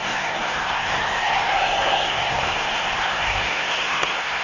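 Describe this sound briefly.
Audience applauding.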